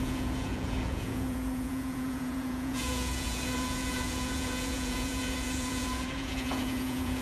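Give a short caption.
Circular head saw of a 1985 Hurdle sawmill sawing beech, over the mill's steady hum.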